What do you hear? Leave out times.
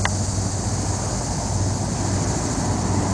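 Steady high-pitched drone of insects.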